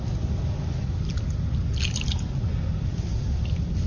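Fresh cream poured from a jug into a bowl of egg yolks: a faint, soft liquid pour with a few light ticks around the middle.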